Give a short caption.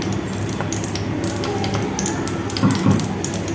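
Ghee heating in a metal kadhai on a gas burner, faintly sizzling with scattered small crackles and pops as it comes up to temperature.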